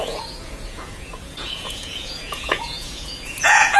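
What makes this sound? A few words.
rooster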